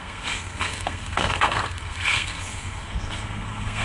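Footsteps on gravelly ground, with a few scuffs and knocks; the loudest come about one and a half seconds in.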